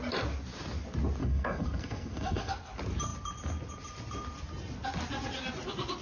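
Goat kids bleating, with one long, high bleat held for about two seconds midway, while their hooves thump and knock as they jump off a hay bale and run about the barn floor. The heaviest thumps come about a second in.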